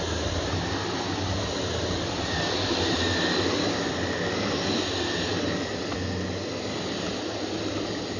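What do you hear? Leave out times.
Shark Navigator Lift-Away Professional upright vacuum cleaner running steadily as it is pushed back and forth over a rug.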